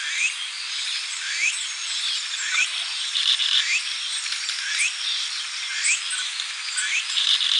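Small birds bathing in a shallow rock pool, with brief bursts of wing-splashing, over a short rising whistle repeated about once a second.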